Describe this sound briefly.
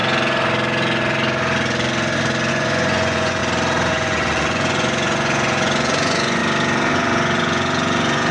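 Engine of a motorized outrigger bangka running steadily at cruising speed, an even, unchanging drone.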